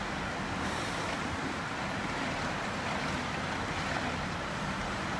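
Torrential rain driven by strong wind, a steady rushing noise of the downpour.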